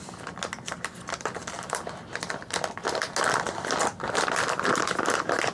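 Plastic zip pouch crinkling and rustling as it is opened and a coiled charging cable is pulled out. The crinkling is light at first and grows denser and louder from about halfway.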